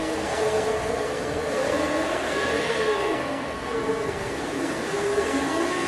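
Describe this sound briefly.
Electric drive motors of a four-wheeled Pioneer mobile robot whirring as it drives slowly, with the pitch rising and falling as it turns and changes speed, over a steady high hum.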